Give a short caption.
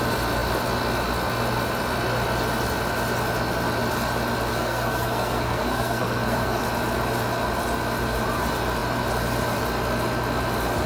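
Steady background hum and hiss.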